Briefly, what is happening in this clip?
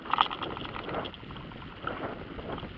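Water splashing and sloshing at the side of a fishing boat as a large catfish is put back over the side.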